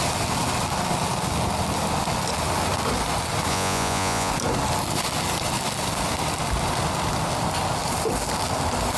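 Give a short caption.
Marinated beef sizzling on wire grill racks over a wood campfire, with the fire crackling and scattered sharp pops.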